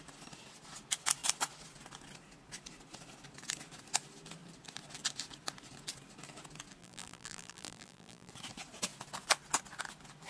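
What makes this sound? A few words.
foam puzzle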